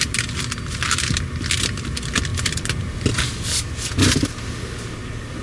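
Small handling sounds inside a car: rustling, crinkling and light clicks, with a louder thump about three and a half seconds in, then only a steady low hum.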